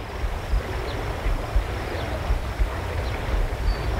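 Rural outdoor ambience: a steady hiss with uneven low rumbling from wind on the microphone, and a few short, faint bird chirps.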